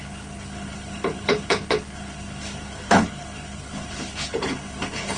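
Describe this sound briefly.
A quick run of four light clicks.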